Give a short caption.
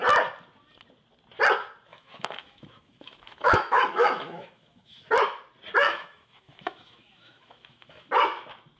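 A dog barking during play: about ten short, sharp barks, in clusters of one to three.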